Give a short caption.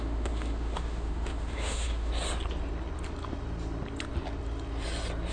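Close-miked mouth sounds of a person eating a gravy-soaked chicken leg with rice: wet smacking, biting and chewing, with scattered sharp lip clicks. A steady low hum runs underneath.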